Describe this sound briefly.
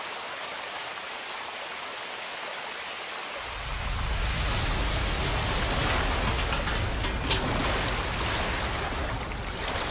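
Muddy floodwater rushing in a flash flood.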